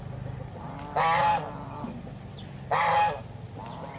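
Two loud calls from domestic poultry, each about half a second long and about a second and a half apart.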